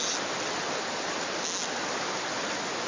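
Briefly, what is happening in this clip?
Fast mountain stream rushing over rocky riffles: a steady, loud water roar with no break.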